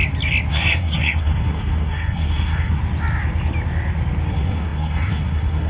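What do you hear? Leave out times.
Birds calling.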